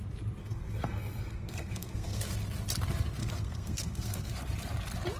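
Car engine idling, a steady low rumble heard from inside the vehicle, with a few scattered clicks and knocks.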